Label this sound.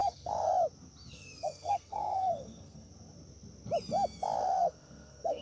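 dove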